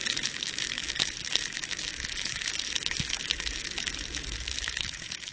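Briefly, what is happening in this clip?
Snowboard riding through fresh powder.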